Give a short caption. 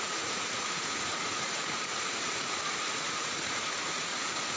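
Fast-flowing floodwater rushing past in a steady, unbroken noise.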